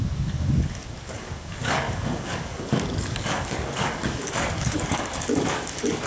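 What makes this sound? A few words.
horse hooves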